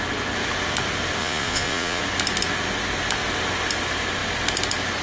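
Light, sharp clicks from operating a computer, mostly in quick clusters of two to four every second or two, over a steady low hum.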